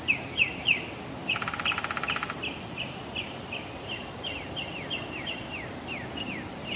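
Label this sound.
woodpecker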